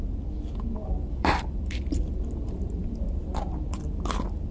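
A chunk of edible clay bitten off with one sharp crack about one and a half seconds in, then several softer crunches as it is chewed.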